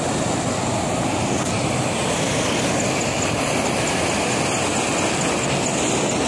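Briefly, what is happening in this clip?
Floodwater rushing steadily over the broken slabs and rubble of a washed-out bridge, an even, continuous rush.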